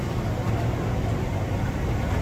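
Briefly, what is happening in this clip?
Busy restaurant kitchen ambience: a steady low rumble with an even noisy hiss over it and faint voices in the background.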